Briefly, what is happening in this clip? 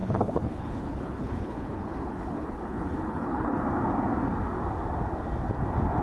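Twin jet engines of an Air China Airbus A330 at takeoff thrust during the takeoff roll.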